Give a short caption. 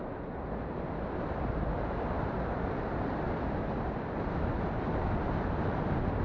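Rushing wind on the microphone and road noise from an electric scooter riding along a paved path.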